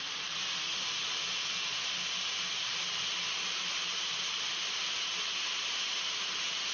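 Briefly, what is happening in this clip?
Black & Decker corded drill spinning a mounted grinding stone against the metal intake opening, grinding the port out to a larger size: a steady high grinding whir.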